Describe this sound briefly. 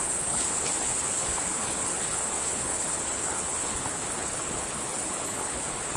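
Steady, high-pitched chirring of insects in summer forest undergrowth.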